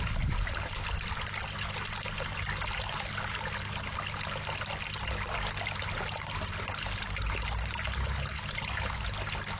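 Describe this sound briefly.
Water trickling and splashing steadily into a koi pond, over a low steady hum.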